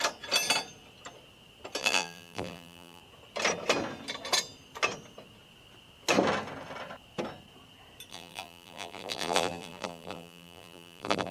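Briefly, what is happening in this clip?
Metal clanks and ratchet clicks from the steel log stop and cant clamp of a Norwood HD36 portable bandsaw mill as they are lowered and swung into place, with about a dozen short, sharp knocks at irregular intervals. A steady high insect drone runs behind them.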